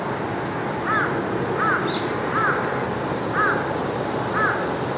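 A bird calling over and over: six short calls that rise and fall, about one a second from about a second in, over a faint steady hiss.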